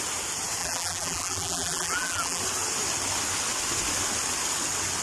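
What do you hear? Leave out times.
Park fountain's water jets spraying and splashing into the basin: a steady rushing hiss of falling water.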